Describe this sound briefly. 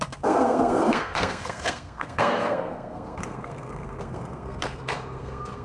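Skateboard sounds across several clips: urethane wheels rolling on concrete, with sharp cracks of tail pops and landings, and trucks grinding on a ledge and a rail.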